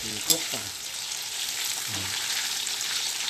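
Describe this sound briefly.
Cubes of tofu frying in hot oil in a pan.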